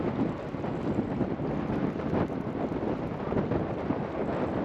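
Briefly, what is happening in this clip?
Wind buffeting the microphone: a loud rushing rumble that rises and falls in gusts.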